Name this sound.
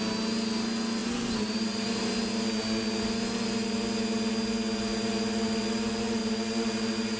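quadcopter drone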